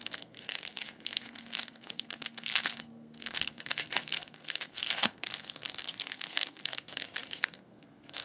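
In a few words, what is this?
plastic wrapper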